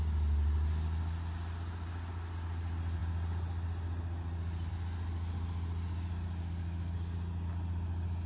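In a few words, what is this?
diesel engine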